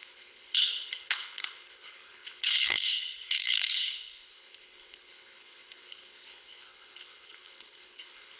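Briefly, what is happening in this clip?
Vintage PENN Senator 114H big-game conventional reel's ratchet mechanism clicking as the reel is worked by hand: a single click.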